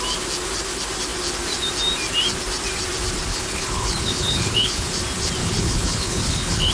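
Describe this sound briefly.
Evening insect chorus: a steady, fast, high chirring of crickets.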